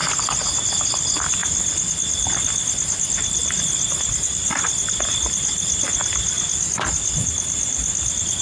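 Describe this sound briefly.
Night insects, crickets among them, trilling steadily: a fast-pulsing high trill with a lower chirping trill over it that comes and goes. Scattered light clicks and taps throughout.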